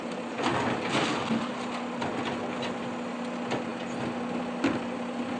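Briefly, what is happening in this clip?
Automated side-loader garbage truck running beside the curb as its hydraulic arm grabs, lifts and tips a plastic wheeled garbage cart, with the engine humming steadily under repeated clanks and knocks from the arm and cart. An air brake hiss is heard as the truck stops.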